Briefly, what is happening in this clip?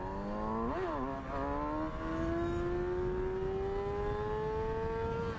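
Small motorcycle engine accelerating hard, with the revs climbing.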